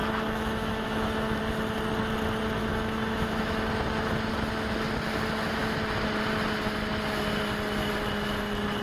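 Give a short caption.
Bixler foam RC plane's electric pusher motor and propeller running at a steady throttle in flight, heard from the onboard keychain camera as a constant pitched hum over the rush of air.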